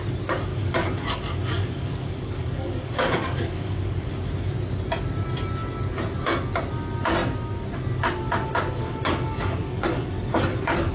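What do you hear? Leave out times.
A utensil knocking and scraping against a pot at irregular intervals as ground turkey is stirred and broken up, over a low steady sizzle.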